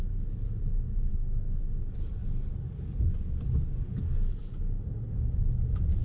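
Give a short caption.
Mercedes GLC 250 d's four-cylinder diesel and tyres heard from inside the cabin: a steady low rumble while driving slowly on a rough road, with a few light clicks early on and patches of hiss that come and go.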